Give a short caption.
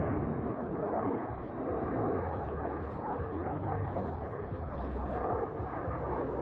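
Jet noise from the twin F414 turbofan engines of an F/A-18F Super Hornet during a flying display pass.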